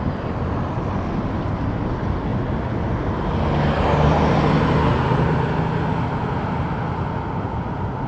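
A car driving past on the street: its tyre and engine noise swells to a peak about halfway through and then fades, over a steady background of traffic noise.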